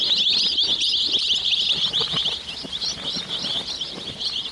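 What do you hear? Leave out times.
A flock of baby chicks peeping, many high chirps overlapping into a dense, continuous chorus.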